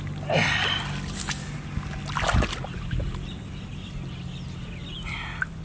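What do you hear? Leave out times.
Hands splashing and sloshing in a shallow muddy stream, in irregular short bursts, while digging into the mud and grass clumps of the bank.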